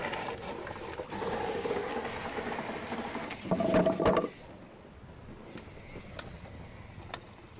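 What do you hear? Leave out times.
Mountain bike rolling down bare rock slabs, with tyre noise on the rock and a metallic rattle of chain and drivetrain.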